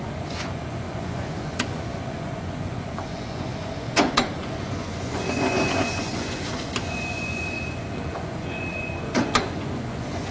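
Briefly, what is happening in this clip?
Automatic apple peeling machine running.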